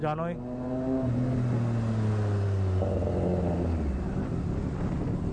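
Motorcycle engine running with its pitch falling steadily as the bike slows, giving way to a steady rushing noise of riding near the end.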